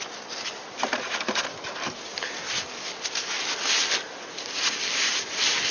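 Cloth rag rubbing and rustling against a flywheel bolt as it is wiped clean of dirt, in irregular scrubbing strokes with a few light clicks.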